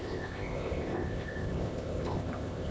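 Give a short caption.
Taiwan Railway EMU900 electric multiple unit standing at the platform with its doors open, its onboard equipment giving a steady low hum and rumble, with a few faint high tones coming and going.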